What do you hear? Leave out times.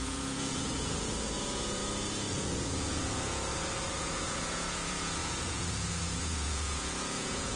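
Ibarmia 5-axis machining centre milling a 4140 steel part.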